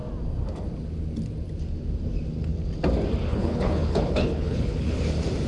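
Chairlift running with a steady low mechanical hum that gets louder about three seconds in as the chair passes into the top station. Scattered clicks and knocks from the chair and the station run through it.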